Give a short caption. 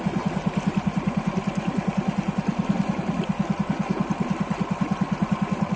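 Small boat's engine running steadily under way, with an even, rapid pulse.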